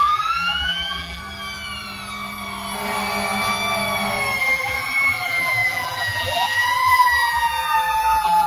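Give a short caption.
Sirens of several fire trucks and police cars passing, many wails rising and falling over one another.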